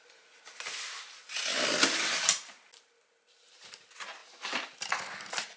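Cardboard delivery box being opened: a loud rasping rip lasting about two seconds, then plastic-packaged food rustling and clicking as it is lifted out of the box.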